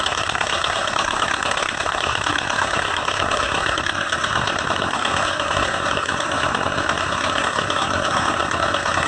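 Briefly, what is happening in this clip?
1983 Volkswagen Quantum Turbo Diesel's 1.6-litre four-cylinder turbodiesel idling steadily. It is running for the first time in years on a newly fitted cylinder head with new gaskets and head studs.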